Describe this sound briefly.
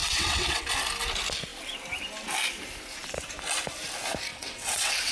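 Indistinct background voices over outdoor noise, with scattered sharp clicks.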